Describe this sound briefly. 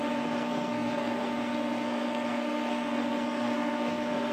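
Hydraulic power unit of a 60-ton Accurpress CNC hydraulic press brake running steadily, a constant hum with a whine, as the machine sits powered up during back-gauge calibration.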